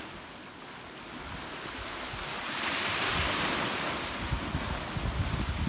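Small Black Sea waves washing over a shallow shore, the hiss swelling as a wave comes in about halfway through. Wind buffets the microphone with low gusts in the second half.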